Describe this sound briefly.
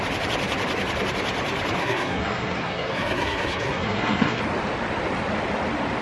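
Steady rushing of a creek's flowing water over stones.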